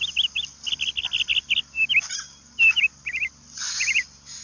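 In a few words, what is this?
animal calls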